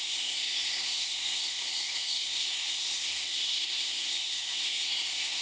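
Electric epilator running with a steady high-pitched buzz as it is worked over the skin of a leg, plucking out the hairs.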